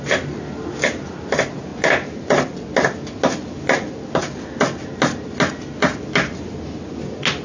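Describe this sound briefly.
Kitchen knife mincing shredded carrot on a wooden cutting board.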